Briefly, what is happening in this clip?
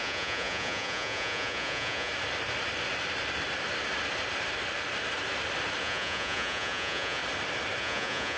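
Handheld hair dryer blowing a steady rush of air onto hair.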